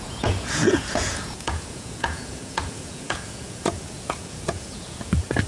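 A wooden baton knocking on the spine of a knife to split small logs into kindling on a wooden chopping block: a steady run of sharp wooden knocks, about two a second.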